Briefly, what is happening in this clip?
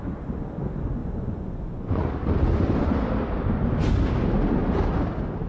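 Thunder rumbling continuously.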